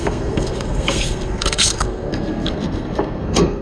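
Hand groping under the front edge of a pickup truck's hood for the safety catch: scrapes and light clicks of fingers on the latch and trim, then a sharp clack near the end as the catch lets go and the hood is lifted.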